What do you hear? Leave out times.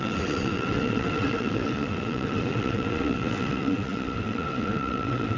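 New York City subway train running into the station and along the platform, with a steady rumble and many short clicks from the wheels. A long, high wheel squeal sinks slowly in pitch as the train slows.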